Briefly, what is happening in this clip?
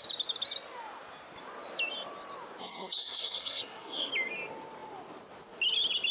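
European robin singing.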